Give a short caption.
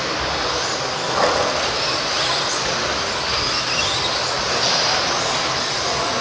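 Electric 1/10-scale stadium trucks with 13.5-turn brushless motors racing on a carpet track: high motor whines rising and falling over a steady wash of track noise.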